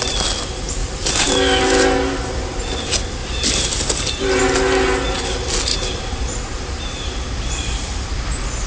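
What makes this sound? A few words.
train horn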